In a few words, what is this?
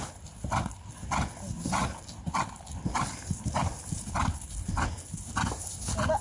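horse hooves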